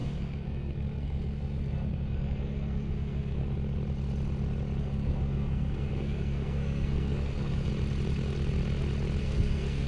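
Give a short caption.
Single-engine light propeller plane's piston engine running at a steady low throttle setting.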